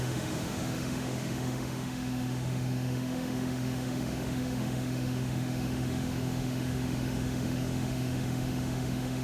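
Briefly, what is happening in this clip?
Pitts aerobatic biplane's piston engine and propeller running with a steady drone, heard from inside the cockpit, with wind rush over it.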